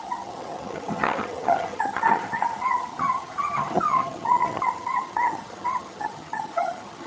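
Month-old Border Collie puppies whining in short, high-pitched cries, several a second, with a brief gap about half a second in before the cries come thick and fast.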